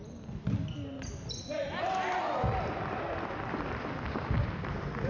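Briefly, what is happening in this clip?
Basketball game in a large gym: a ball bouncing on the hardwood floor amid the players' footwork, with players and spectators calling and shouting in the echoing hall.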